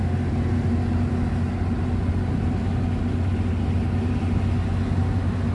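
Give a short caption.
Truck engine running steadily at cruising speed, heard from inside the cab, with a constant low hum and road noise.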